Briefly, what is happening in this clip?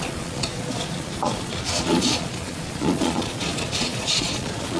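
Knife blade scraping and slicing walleye meat off its skin against a plastic cutting board: faint, irregular short scrapes.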